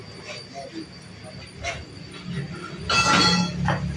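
Small horizontal single-cylinder diesel engine running steadily, belt-driving a palm loose-fruit separator, as a low even rumble. About three seconds in, a loud rush of noise lasts under a second.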